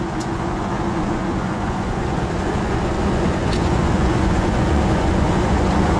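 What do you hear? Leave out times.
Customized 1956 Chevy 3100 pickup's engine heard from inside the cab.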